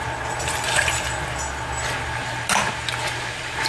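Honey-soy glaze in a small saucepan bubbling softly while lime juice is stirred in with a wooden spoon, with faint crackles and one sharp knock a little under three seconds in.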